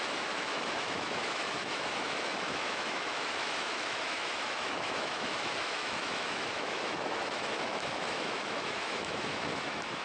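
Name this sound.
ambient noise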